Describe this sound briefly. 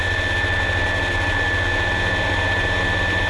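Helicopter in flight, heard through a camera mounted on its airframe.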